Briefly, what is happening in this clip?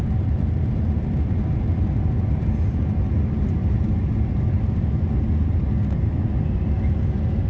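Steady low rumble of engine and airflow noise inside a Boeing 777 airliner's cabin as it descends.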